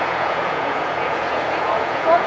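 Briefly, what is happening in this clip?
Indistinct chatter of many voices overlapping in a steady murmur, with no single clear speaker.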